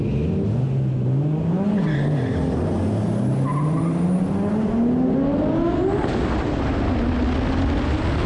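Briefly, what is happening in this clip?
Red Toyota Supra's engine heard from outside the car, its note rising and falling with the throttle.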